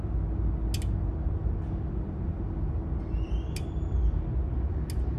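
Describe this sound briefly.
LeCroy WaveSurfer 44MXs-B oscilloscope running with a steady fan hum as it finishes starting up.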